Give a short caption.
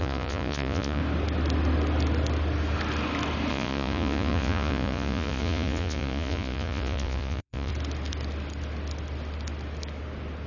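Ice storm outdoors.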